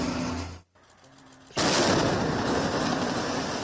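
A military vehicle engine runs steadily until it is cut off abruptly. About two seconds in, a single loud explosion goes off as a house is blown up with demolition charges, followed by a long fading rumble.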